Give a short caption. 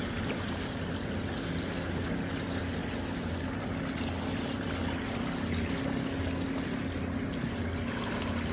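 Calm sea washing against shoreline rocks, with a small boat's engine droning steadily offshore.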